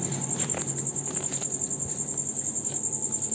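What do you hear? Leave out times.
Cashew humidification chamber running: a steady low machine hum with a shrill, constant high-pitched tone over it and scattered light clicks.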